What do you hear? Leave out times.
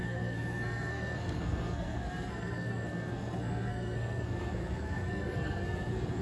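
Keisei 3500 series electric train accelerating, heard from the driver's cab: a steady running rumble with a motor whine rising slowly in pitch.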